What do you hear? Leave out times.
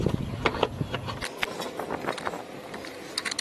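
Plastic cover of a telephone network interface box being closed and its customer-access screw turned with a screwdriver.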